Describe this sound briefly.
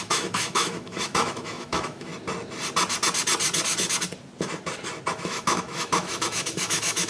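A drawing tool scratching over paper in quick, repeated colouring strokes.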